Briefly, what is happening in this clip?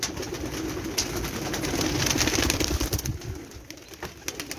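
A flock of domestic pigeons cooing continuously, close up.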